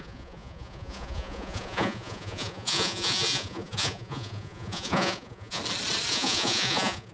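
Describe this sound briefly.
Hard plastic scooter body panels and hand tools knocking and clicking as they are handled, with a couple of brief scraping rubs.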